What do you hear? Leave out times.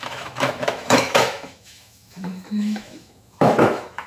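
Clear plastic steamer basket being handled and set onto an electric food steamer's base: a few hard plastic clacks and knocks.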